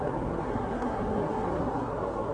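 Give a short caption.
Steady drone of a car's engine and tyres on the road, heard from inside the cabin while cruising at an even highway speed.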